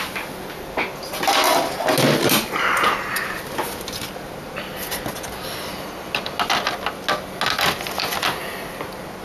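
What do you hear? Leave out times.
The plastic bottom cover of a Toshiba C55 laptop being handled and seated on the case.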